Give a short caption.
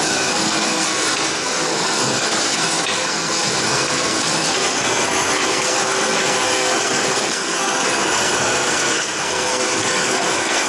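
Bread slicing and bagging-and-clipping machinery running: a steady mechanical hiss and hum with constant clattering and clicking. The sound shifts abruptly a few times.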